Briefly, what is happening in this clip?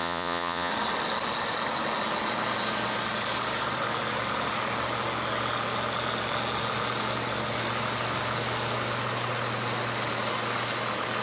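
Cockshutt 40 tractor's engine running steadily under load while pulling a weight-transfer sled, easing slightly in loudness over time.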